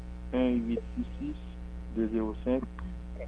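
Steady electrical mains hum on the recording, with two short bits of a man's voice over it, about half a second in and again about two seconds in.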